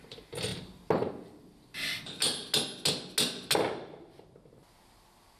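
A plastic-faced mallet hammering on an old cast-metal car jack: a few lighter knocks, then a quick run of five sharp blows about three a second, knocking out the pin that holds the jack's bevel gear.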